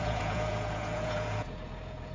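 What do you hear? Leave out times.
Massey Ferguson 5475 tractor's diesel engine running under load as it pulls a reversible plough through the soil, with a wavering engine note over a haze of mechanical noise.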